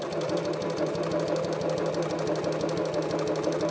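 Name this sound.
sewing machine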